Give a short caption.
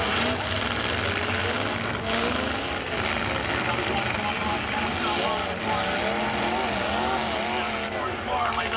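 Several full-size demolition derby pickup trucks' engines running and revving together, their pitches rising and falling as they move around the arena.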